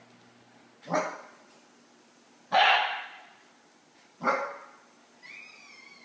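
Eight-week-old Akita puppy barking: three sharp barks about a second and a half apart, the middle one loudest, then a long whine that falls in pitch near the end.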